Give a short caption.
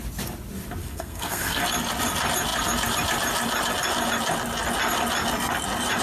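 Brake lathe disk feed gearbox being turned by hand onto the feed screw: metal threads and gears rubbing with a run of fine, rapid ticking.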